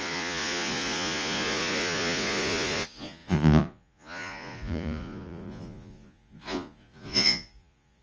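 Handheld hair dryer blowing steadily on wet hair, stopping abruptly about three seconds in. A few short knocks and handling sounds follow.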